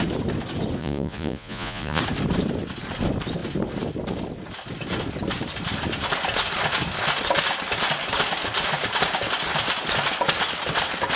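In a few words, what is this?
stationary engine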